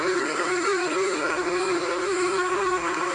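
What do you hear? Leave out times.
Milling machine running steadily, its spindle turning a cutter that is machining a counterbore into a model steam engine cylinder casting, with a steady motor whine.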